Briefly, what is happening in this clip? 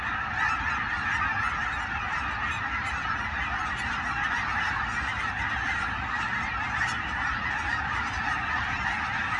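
A huge flock of snow geese calling in flight, a dense, steady chorus of overlapping honks.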